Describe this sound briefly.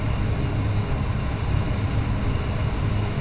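Claas Jaguar 970 self-propelled forage harvester, MAN diesel engine, running steadily under load while cutting corn silage: a constant low drone from the engine and cutting machinery with a steady hum.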